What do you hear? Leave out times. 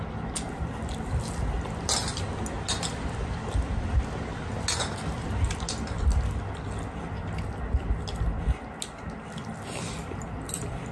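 Close-miked eating: chewing and wet mouth sounds, with fingers squishing and mixing rice and curry on steel plates, and scattered small clicks.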